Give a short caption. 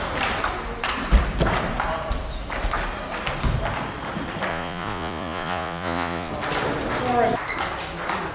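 Table tennis balls being hit and bouncing: many short, sharp clicks of celluloid-type balls on bats and tabletops at irregular intervals, from the filmed table and others around it, with voices in the background.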